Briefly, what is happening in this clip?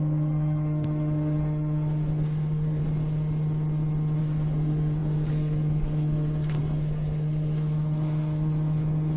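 Electric motor and pusher propeller of a Mowe flying wing running at steady throttle, heard from the onboard camera's microphone as a loud, even hum at one pitch.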